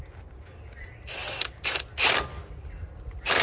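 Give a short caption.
Milwaukee cordless impact wrench hammering in several short bursts.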